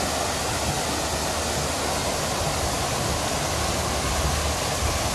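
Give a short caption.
Steady rushing and splashing of large ornamental fountain water.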